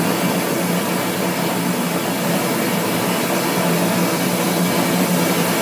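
Homemade propane foundry burner, a black iron pipe with a MIG-tip gas jet, firing in the open without forced air: a steady, loud rush of burning gas with an even low hum underneath, at a pressure enough to melt aluminum.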